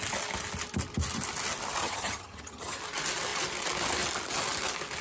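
Clear plastic packaging crinkling and rustling as hands pull open a bag of small diamond-painting drill packets, with a brief lull about halfway through.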